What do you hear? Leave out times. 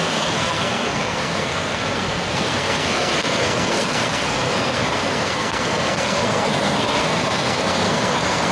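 Small waves washing and lapping onto a flat, rocky lakeshore.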